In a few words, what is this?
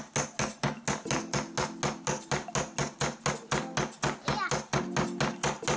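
mallet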